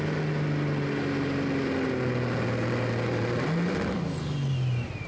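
Street semi tractor's diesel engine running hard with a high turbo whistle over it. The engine pitch dips about halfway, blips up about three and a half seconds in, then falls off a second later as the turbo whistle winds down.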